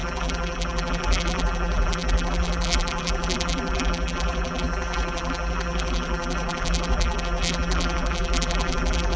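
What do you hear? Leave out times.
Fordson Major tractor's diesel engine running steadily at an even speed, being warmed up to working temperature so the tappets can be set hot.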